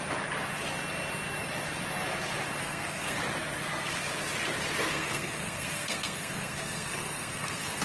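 Tunnel baking oven and its tray conveyor running: a steady machine hum and hiss, with a sharp knock about two-thirds of the way through and a smaller one near the end.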